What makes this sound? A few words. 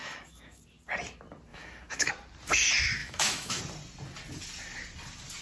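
cat toy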